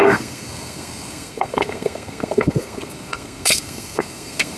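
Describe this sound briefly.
TIG welding torch at work, with filler rod being dabbed into the puddle.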